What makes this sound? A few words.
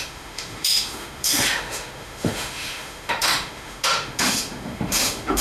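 ratchet wrench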